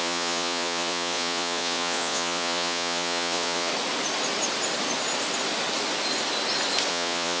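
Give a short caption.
Outdoor nature ambience: a steady, even rushing hiss.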